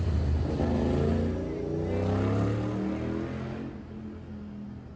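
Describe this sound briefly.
Electric tram pulling into a stop.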